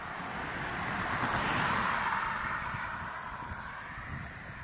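A car driving past on the road, its tyre noise rising to its loudest about one and a half seconds in and then fading away, with wind buffeting the microphone.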